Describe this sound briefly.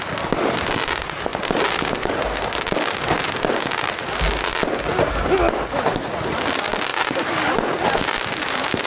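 A 36-shot 25 mm consumer firework battery firing shot after shot: repeated launch thumps and bursts, with dense crackling from gold and silver crackler stars, heard from about 80 m away.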